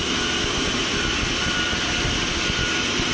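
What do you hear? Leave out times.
Sawmill band saw headrig machinery running steadily, a continuous mechanical hum and hiss with no strokes or rhythm.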